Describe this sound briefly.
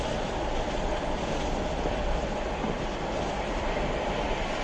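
Road and engine noise of a car driving at highway speed, heard inside the cabin: a steady rumble from tyres and engine that swells a few times.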